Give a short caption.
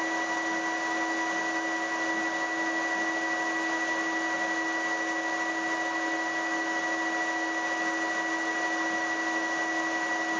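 Fume filter unit of a CO2 laser cutter running: a really loud, steady rush of air with several steady whining tones, the highest the strongest.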